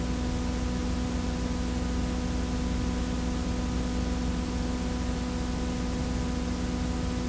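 Steady hiss with a constant low hum and no other sound.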